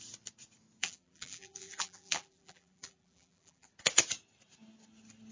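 Tarot cards being gathered up off a table by hand: faint, scattered taps and slides of card stock, with a cluster of sharper clicks about three and a half seconds in.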